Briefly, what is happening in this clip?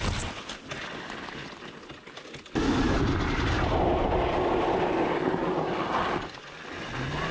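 Homemade electric dirt bike with a Zero SR electric motor being ridden: wind rushing over the microphone and tyre noise.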